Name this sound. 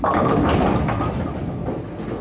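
bowling pins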